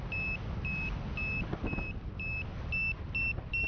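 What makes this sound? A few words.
variometer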